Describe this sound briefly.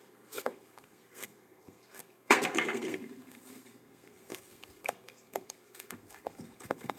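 Pink homemade slime being kneaded and pressed flat by hand on a table, giving scattered wet clicks and pops.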